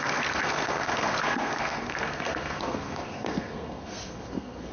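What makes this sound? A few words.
applause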